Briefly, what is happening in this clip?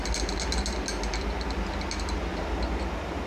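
Light clicks and taps from handling cornflour-coated koftas and setting them on a steel plate.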